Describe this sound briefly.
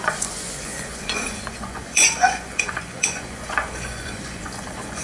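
Knife and fork clinking against a plate as food is cut: about half a dozen short, separate clinks.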